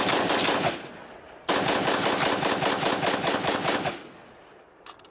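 AR-style rifle firing in rapid strings, each shot cracking and echoing: two single shots, a quick burst of about five, then a longer run of about a dozen shots over two and a half seconds. A fainter shot follows near the end.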